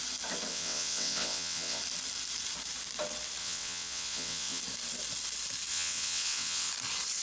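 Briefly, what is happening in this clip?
Beef steak sizzling steadily in hot oil in a frying pan.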